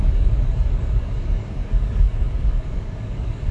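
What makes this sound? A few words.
car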